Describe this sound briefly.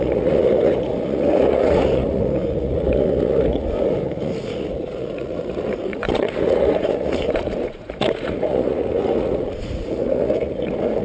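Longboard wheels rolling on asphalt: a steady rumble that swells and eases as the rider moves.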